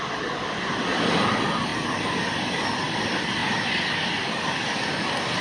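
Steam special train running away from the platform: a steady rush of coaches and the trailing diesel locomotive on the rails, loudest about a second in.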